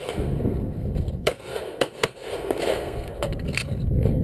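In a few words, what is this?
gunshot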